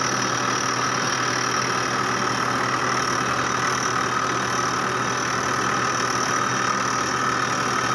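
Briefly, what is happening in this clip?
Crawler rock drill rig boring into rock: its engine running steadily under load and the drill hammering without a break as flushing air blows rock dust out of the hole.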